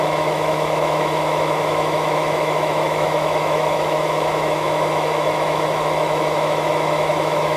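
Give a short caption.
A steady machine hum holding several fixed tones, unchanging in pitch and level throughout, with a few faint ticks.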